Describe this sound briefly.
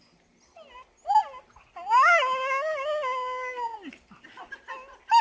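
Heeler-mix dog making weird play noises: after a quiet start, a short yelp.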